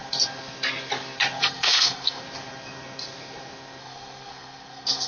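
Computer keyboard keystrokes and mouse clicks in short clusters, loudest about two seconds in, then a pause and a few more keystrokes near the end, over a faint steady hum.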